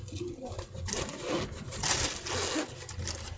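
Rustling and scraping of a small fabric mini backpack being handled and its pockets opened, in several short noisy bursts, loudest about halfway through.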